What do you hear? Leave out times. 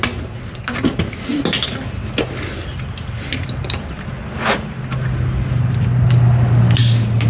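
Scattered small metallic clicks and clinks of hand tools and electrical conduit fittings being handled, over a faint low hum.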